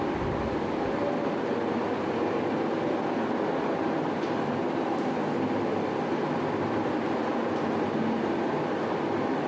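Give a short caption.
A steady mechanical hum with several held tones, like a motor or fan running continuously.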